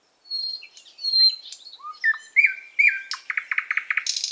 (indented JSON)
{
  "title": "Lithuania, at Gimziskiai mound",
  "date": "2011-05-30 16:00:00",
  "description": "Bush full of singing",
  "latitude": "55.44",
  "longitude": "25.63",
  "altitude": "147",
  "timezone": "Europe/Vilnius"
}